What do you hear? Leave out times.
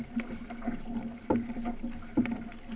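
Outrigger canoe moving through the water.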